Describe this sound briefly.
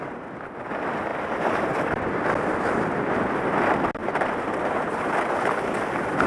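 Wind rushing over the microphone mixed with skis carving and scraping on groomed snow during a run, a steady rushing noise with small swells.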